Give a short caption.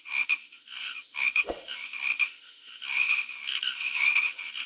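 Frogs croaking in a quick, uneven run of short croaks, laid over the paper frog toys.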